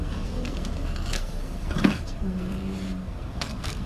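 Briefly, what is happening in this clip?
Wind rumbling on the microphone, with scattered sharp clicks and rustles of things being handled and a faint voice in the background.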